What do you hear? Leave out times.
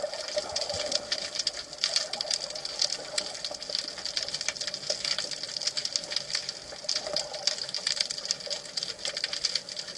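Underwater sound picked up through a speargun-mounted camera's housing: dense, steady crackling and clicking.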